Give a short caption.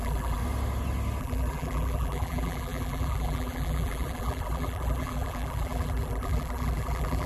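MAN TGA 32.360 mixer truck's straight-six diesel engine running.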